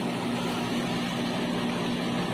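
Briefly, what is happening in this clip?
Kolin window-type air conditioner running with a steady hum and rush of air from its fan.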